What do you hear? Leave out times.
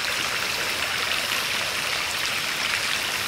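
Shallow river flowing over stones, a steady rush of water.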